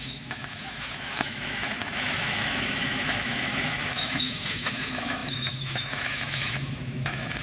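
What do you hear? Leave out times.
Stick (shielded metal arc) welding a seam on a steel hull. The arc gives a steady hiss that drops out briefly a few times.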